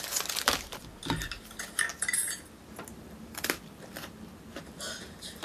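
Crinkly plastic snack wrapper being handled and opened: a dense run of sharp crackles and rustles in the first second, then scattered crackles and a soft knock on the table.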